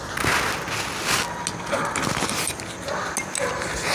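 Nylon pack fabric rustling with several sharp plastic clicks from its buckles and hardware, as the loaded ILBE backpack is handled.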